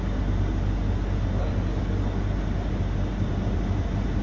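Gatwick inter-terminal shuttle, a rubber-tyred automated people mover, running along its elevated concrete guideway, heard from inside the cabin: a steady low rumble with a hum.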